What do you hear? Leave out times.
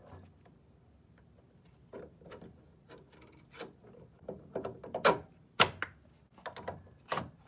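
Metal car suspension parts knocking and clunking as they are handled and fitted by hand: a front drop fork, control arm and ball joint. The sharp knocks come irregularly.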